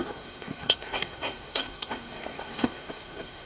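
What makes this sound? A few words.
piston ring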